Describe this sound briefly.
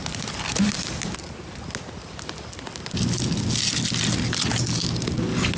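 Crumpling, tearing and rustling of fire-starting material as a campfire is built and lit, coming in irregular bursts with sharp clicks and pauses between them.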